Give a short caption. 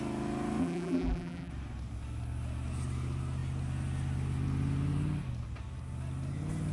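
Land Rover Discovery engine pulling the 4x4 forward through deep snow, its revs changing as the driver works the throttle.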